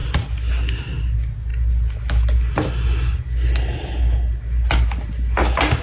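Washi tape being laid and pressed onto planner paper by hand: scattered light clicks and taps, with a few louder strokes near the end, over a steady low hum.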